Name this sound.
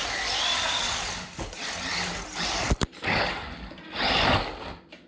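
RC truck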